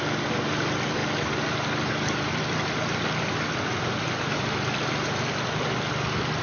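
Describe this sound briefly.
Water from a multi-tier decorative cascade fountain spilling over its tiers into the basins below, a steady splashing trickle, with a low steady hum underneath.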